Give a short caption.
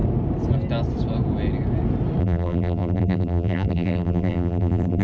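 Steady road and engine noise inside a moving car's cabin.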